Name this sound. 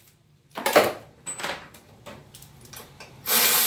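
power ratchet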